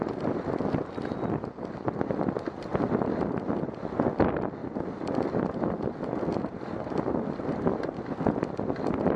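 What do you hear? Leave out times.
Wind buffeting the microphone of a camera mounted on a moving bicycle, a continuous rushing that swells and dips, with small rattling clicks throughout.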